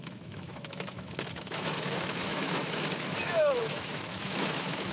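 Heavy rain hitting a moving car's windshield and roof, heard from inside the cabin. It starts as separate drop ticks and thickens into a steady downpour a couple of seconds in. A brief falling whine comes about three and a half seconds in.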